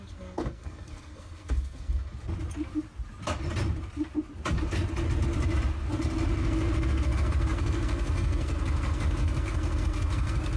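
A few knocks, then a 40-horsepower outboard motor starts about halfway through and runs steadily at idle.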